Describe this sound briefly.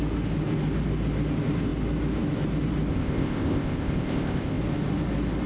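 Steady low cabin rumble of a Boeing 777-300ER taxiing, its GE90 engines running at taxi power, heard from inside the passenger cabin.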